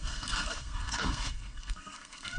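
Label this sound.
poultry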